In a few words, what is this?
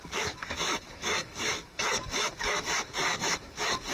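hand saw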